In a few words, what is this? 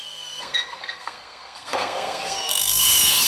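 chop saw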